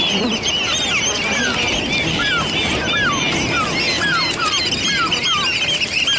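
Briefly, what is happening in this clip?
A flock of wading birds calling on the shore: many overlapping shrill, piping calls repeating without a break, with shorter, lower, falling chirps mixed in.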